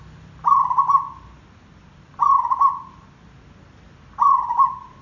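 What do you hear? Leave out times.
Zebra dove (merbok) cooing.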